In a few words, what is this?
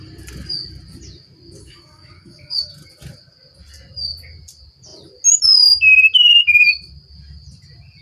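flycatcher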